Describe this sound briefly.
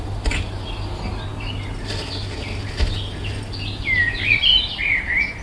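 Eggs and powdered sugar being beaten by hand in a glass bowl.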